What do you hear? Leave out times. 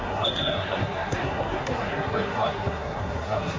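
Players shouting to each other on a football pitch, with a few sharp ball kicks.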